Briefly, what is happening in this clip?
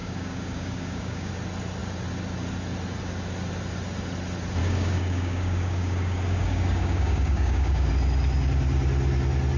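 Diesel multiple unit express train idling at the platform with a steady low engine hum.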